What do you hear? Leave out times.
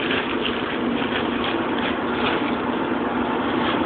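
Clear plastic glove crinkling and rubbing against hair as bleach is worked in, irregular rustles over a steady hiss.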